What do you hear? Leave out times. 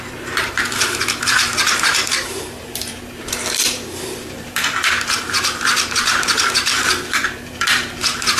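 Plastic HO slot cars rubbed and clicked back and forth on the plastic track, with sharp knocks of cars and controller plugs being handled, over a faint steady hum. The cars get no power, which is put down to corrosion on the track.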